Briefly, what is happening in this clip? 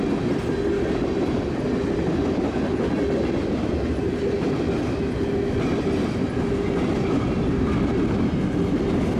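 A manifest freight train's cars rolling past on the rails: a loud, steady rumble and clatter of wheels with a thin steady tone underneath.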